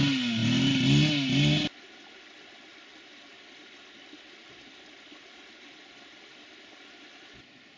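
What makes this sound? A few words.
engine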